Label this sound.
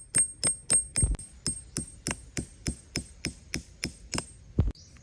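tool strike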